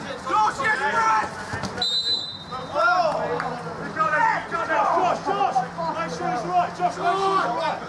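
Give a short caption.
Players' and spectators' voices shouting and calling across a football pitch.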